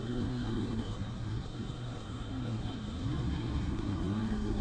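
Triumph Street Triple 675's inline-three engine running steadily at highway cruising speed through an SC-Project exhaust with its baffle removed, under a steady rush of wind and road noise.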